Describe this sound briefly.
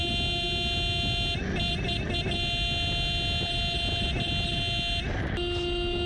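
Electric scooter's horn honked over and over in long and short blasts.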